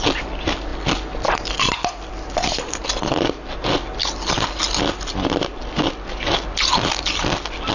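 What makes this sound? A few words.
ice crunching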